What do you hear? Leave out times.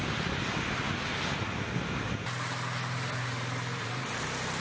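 Heavy rain laden with volcanic ash and small stones falling on cars and a street, a dense steady rush mixed with traffic noise. It changes abruptly several times.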